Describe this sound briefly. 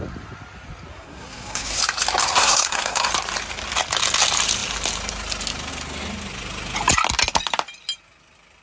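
A car tyre rolling over and crushing a series of objects.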